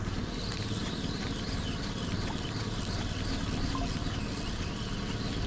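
Boat's outboard motor running steadily at trolling speed, a low even hum.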